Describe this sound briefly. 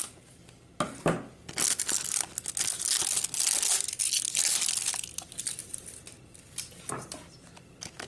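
Plastic shrink-wrap crinkling and being torn off a plastic toy cup: scattered crackles.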